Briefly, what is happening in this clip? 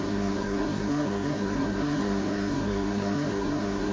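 Steady electric hum with several held tones, typical of an aquarium air pump running the tank's sponge filters, with a few faint ticks scattered through it.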